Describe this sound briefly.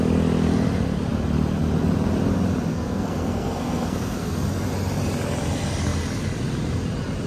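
Motor vehicle engines running, heard in overlapping stretches that swell and shift in pitch as they pass by.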